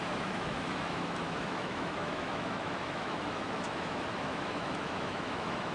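Steady, loud vehicle noise, an even wash of sound with a faint low hum underneath and no single event standing out.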